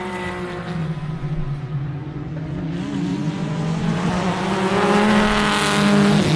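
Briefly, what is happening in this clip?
Endurance race cars accelerating past through a corner, their engines climbing in pitch and stepping up through the gears. Several cars go by, so the sound swells loud and fades a few times.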